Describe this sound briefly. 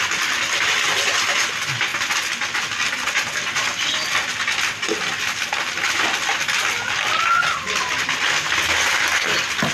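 Rice vermicelli sizzling as it fries in oil in a Teflon pan over a gas flame.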